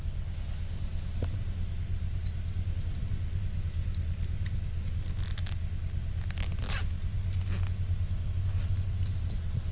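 Steady low rumble of a city transit bus idling, heard from inside the passenger cabin, with a few brief rustling scrapes about five and a half to seven and a half seconds in.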